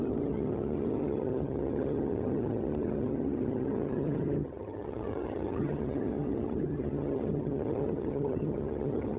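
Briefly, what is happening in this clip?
Steady humming drone from the bow hummer (guangan) strung across the top of a large Balinese bebean kite flying overhead. Wind gusts buffet the microphone.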